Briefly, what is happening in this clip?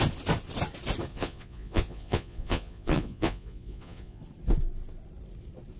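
A hand broom slapping and sweeping across a bed sheet.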